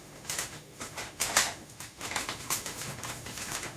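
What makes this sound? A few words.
crisp packet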